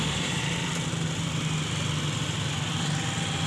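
Auto-rickshaw's small engine running, a steady low hum with road and rattle noise, heard from inside the passenger cabin.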